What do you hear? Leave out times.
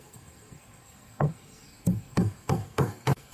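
Rapid chopping.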